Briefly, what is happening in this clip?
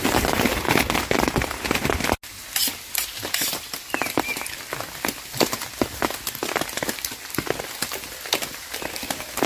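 Rain dripping onto leaves in a wet forest: faint, irregular patter of single drops ticking.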